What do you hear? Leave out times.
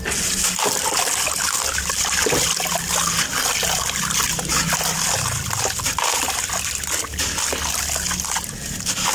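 A grainy bajri (coarse sand and gravel) block crumbled by hand into a tub of water: gritty crackling and many small clicks as grains break off, with streams of sand trickling and splashing into the water.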